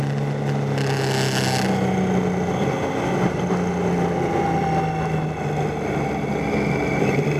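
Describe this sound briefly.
Triumph Tiger 800's three-cylinder engine running under way, its pitch stepping up and down again and again with the throttle and gears. Brief rushes of hiss come and go several times over it.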